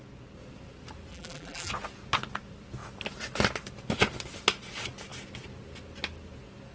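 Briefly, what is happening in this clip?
Comic book pages being turned by hand.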